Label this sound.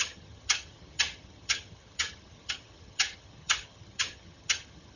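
relay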